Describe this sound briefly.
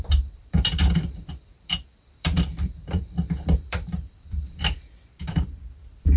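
Ratchet clicking and a socket knocking on a nut on a Husqvarna 240 chainsaw as it is worked back and forth in irregular short strokes. The socket won't lock onto the nut, which is stripping.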